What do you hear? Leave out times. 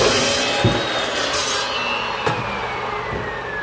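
Evolution 14-inch carbide-tipped multipurpose chop saw cold-cutting through square steel tubing, a steady loud cutting noise.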